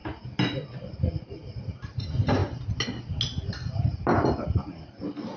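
Spoons clinking and scraping against plates and serving bowls while food is dished up, a series of separate clinks with the loudest about two-thirds of the way through.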